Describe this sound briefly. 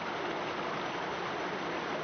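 Shallow creek running over flat rock slabs and small cascades: a steady rush of water.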